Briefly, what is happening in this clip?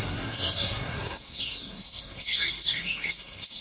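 Small birds chirping and twittering: many short, high calls in quick succession.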